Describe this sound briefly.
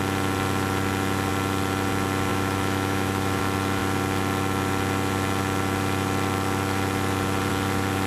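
Paramotor engine and propeller running at a steady throttle in flight, heard close up from the motor frame, holding one even pitch.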